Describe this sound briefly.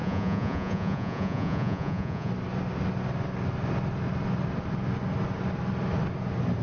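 Engine of a W5000 cab-over rollback truck running while driving, heard from inside the cab over road noise.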